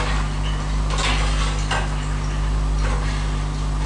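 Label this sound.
woodpecker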